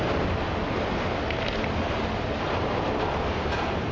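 Autorack freight cars rolling slowly past: a steady rumble of steel wheels on the rails, with a few faint brief high squeaks.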